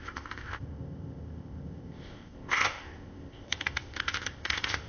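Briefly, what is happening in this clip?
Unboxing a Logitech POP Keys mechanical keyboard.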